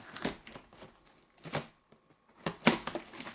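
Large cardboard shipping box being opened by hand: cardboard and packing rustling, scraping and tearing in a few sharp strokes. There is a short quiet pause about halfway, and the loudest strokes come near the end.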